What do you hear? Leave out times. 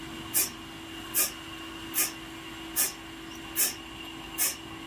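Horizontal band sawmill running between cuts, not sawing.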